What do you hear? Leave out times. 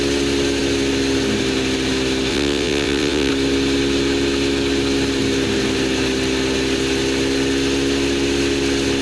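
Wheat threshing machine running steadily: a constant mechanical hum with a fast low throb.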